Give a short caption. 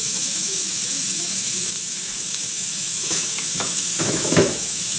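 Raw chicken being cut on a plastic cutting board, with scattered knife clicks.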